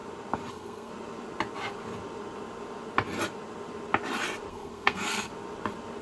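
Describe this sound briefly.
Kitchen knife slicing green onions on a plastic cutting board: irregular sharp taps of the blade striking the board, about a dozen, with a few short scraping swishes of the blade across the board.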